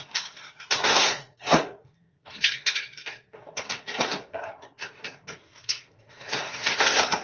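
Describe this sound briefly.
Clean dishes being unloaded from a dishwasher and put away: plates and glasses clinking and clattering as they are lifted from the racks and stacked in the cupboard, in quick irregular knocks.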